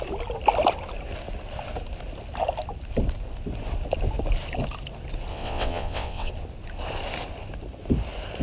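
Small largemouth bass splashing at the water's surface beside a kayak as it is landed by hand, with scattered small knocks and clicks and a low rumble of wind on the microphone.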